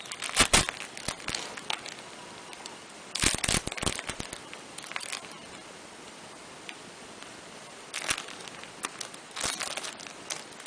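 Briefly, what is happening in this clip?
Irregular bouts of rustling and crinkling from a fabric baby play mat as a kitten shifts and paws on it, in clusters of short crackly clicks with quiet gaps between.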